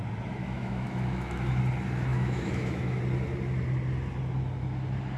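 Road traffic at a street intersection, dominated by a steady low engine drone that swells slightly about one and a half seconds in.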